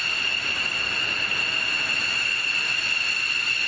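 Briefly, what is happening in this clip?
F-16 fighter's jet engine running at ground idle.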